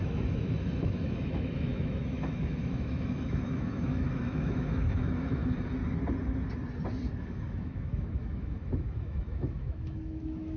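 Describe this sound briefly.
Railway passenger coaches rolling past over a level crossing.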